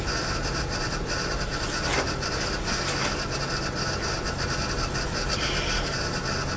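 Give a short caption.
Dry-erase marker writing on a whiteboard: a run of short, faint strokes and light squeaks as letters are written, over a steady low hum.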